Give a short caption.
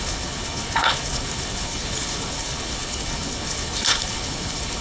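Handling noises from a bare 3.5-inch Seagate desktop hard drive: four short clicks and clatters. The first and last are quick rattles of several taps, and the two between are single sharp clicks.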